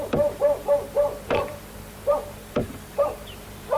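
Axe blows chopping into a tree trunk: three sharp strikes about a second and a quarter apart. Between the blows comes a string of short, repeated squeaky calls.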